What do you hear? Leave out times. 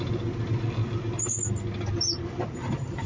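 Semi-truck's diesel engine running low and steady as the truck creeps forward at walking pace, heard inside the cab.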